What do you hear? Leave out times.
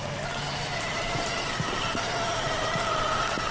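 Whine of the RC truck's HobbyWing XeRun sensored brushless motor, its pitch wavering slightly up and down with the throttle as the truck crawls through long grass, over a steady hiss of grass brushing past the truck and scattered small clicks.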